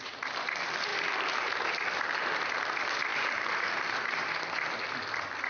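Audience applauding: a dense, steady clapping that swells up about half a second in and fades near the end.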